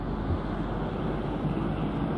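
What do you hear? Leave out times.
USATC S160 2-8-0 steam locomotive No. 6046 approaching with a goods train.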